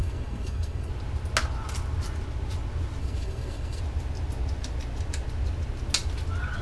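A steady low hum with a few faint, irregular clicks and ticks as ground pepper is shaken from a metal shaker over fish in a plastic container.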